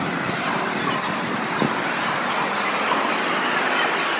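Steady, even hubbub of a large crowd gathered under a big open-sided shed, with no single voice standing out.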